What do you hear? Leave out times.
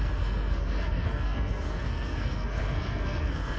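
Steady rush of wind buffeting the microphone, with road and tyre noise from the camera car driving at speed.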